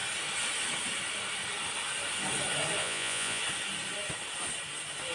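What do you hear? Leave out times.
Oxy-fuel gas cutting torch hissing steadily as its oxygen jet cuts through steel plate.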